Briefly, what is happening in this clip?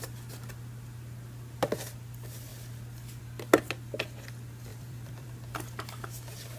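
Small plastic toy drone and its plastic remote controller handled by hand: scattered light clicks and clacks.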